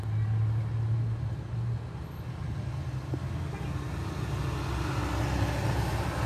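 Volkswagen Polo's engine idling with a steady low hum, heard from inside the car; a broader hiss grows louder in the last couple of seconds.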